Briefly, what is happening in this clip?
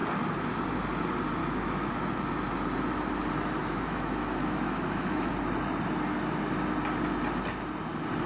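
JCB backhoe loader's diesel engine running steadily while the machine digs.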